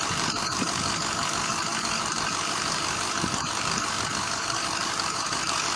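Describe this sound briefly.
An engine or motor running steadily at an even idle, with no change in speed.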